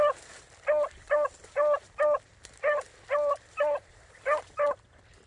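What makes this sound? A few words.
dog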